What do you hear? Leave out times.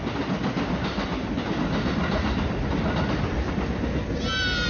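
Train running along the track with an uneven, choppy rumble.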